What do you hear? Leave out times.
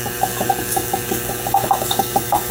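Homemade oxyhydrogen electrolysis cell in sodium hydroxide solution giving off gas.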